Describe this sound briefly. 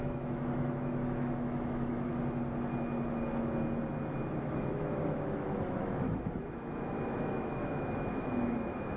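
Mitsubishi Fuso PDG-AA273KAN city bus heard from inside while under way. The engine and driveline note slowly rises and falls in pitch.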